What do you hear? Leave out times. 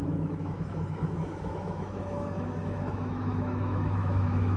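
Tracked hydraulic excavator's diesel engine running with a steady low drone.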